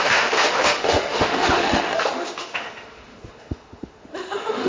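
Small-group applause with dense hand claps, fading out over the first two to three seconds, followed by a brief voice near the end.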